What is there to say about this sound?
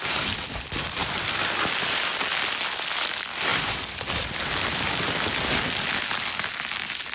Sound effects > Objects / House appliances
papīrs / paper
Household objects for sound recognition game
household, item